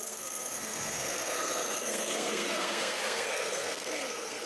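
Large-scale garden-railway model steam locomotive and its tender running past on the track, the sound swelling to its loudest about two to three seconds in and easing off as it moves away.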